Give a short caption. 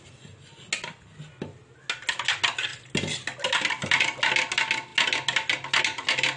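A spoon stirring a spiced water brine in a plastic blender jug, in fast runs of clinks and scrapes against the jug's sides.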